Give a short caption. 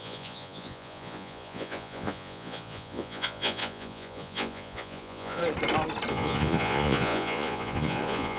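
Lock paddle gear being worked, its ratchet and pawl clicking.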